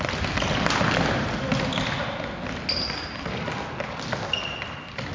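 Indoor futsal play on a wooden gym floor: ball kicks and thuds, with sneakers squeaking briefly twice and players calling out, all echoing in the large hall.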